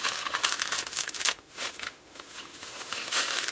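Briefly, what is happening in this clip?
Clear plastic bag crinkling as it is handled and the instruction booklet is drawn out of it.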